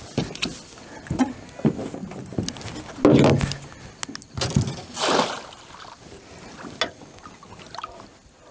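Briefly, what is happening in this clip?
Water splashing and sloshing with knocks and clatter against the boat as a hooked barramundi is hand-lined in and scooped up in a landing net. The sounds are irregular.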